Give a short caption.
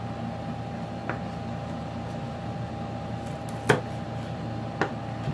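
Chef's knife cutting green chillies into thin rings on a wooden cutting board.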